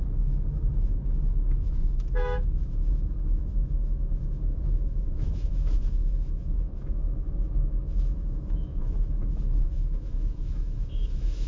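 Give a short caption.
Steady low rumble of a car on the move.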